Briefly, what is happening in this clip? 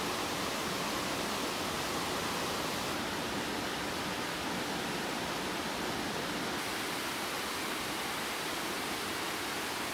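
Steady rush of falling and flowing water from a waterfall and rocky stream.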